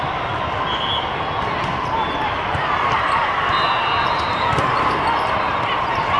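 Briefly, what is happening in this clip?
Loud, echoing hubbub of a large hall full of indoor volleyball play: many voices blended together, with frequent sharp hits and bounces of volleyballs.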